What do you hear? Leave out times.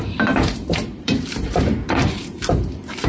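Plastic potato masher pressing boiled potatoes in a nonstick pot.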